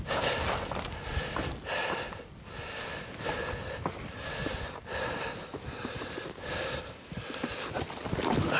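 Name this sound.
footsteps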